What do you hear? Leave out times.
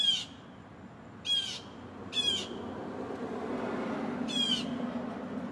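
A bird calling nearby.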